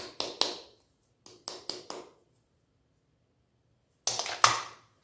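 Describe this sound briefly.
Plastic ice cream bar wrappers crinkling as they are handled and torn open.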